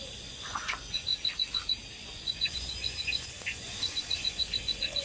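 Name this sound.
night animal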